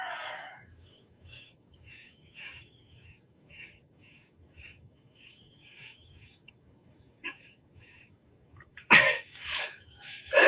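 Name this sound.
rooster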